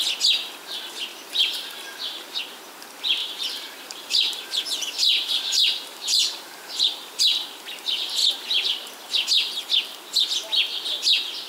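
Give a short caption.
Small songbirds chirping.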